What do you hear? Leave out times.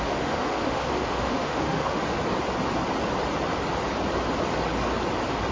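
Wide, shallow creek running steadily over rocks and riffles, a constant rushing with no breaks, the flow fed by recent rains.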